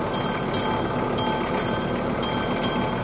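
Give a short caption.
A level crossing's mechanical warning bell rings in rapid, even strokes.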